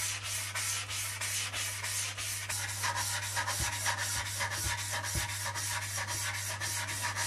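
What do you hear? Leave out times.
Steel axe head being wet-sanded by hand on wet-and-dry sandpaper with water.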